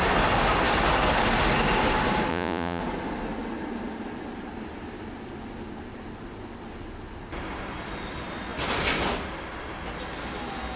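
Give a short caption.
Streetcar running along its tracks.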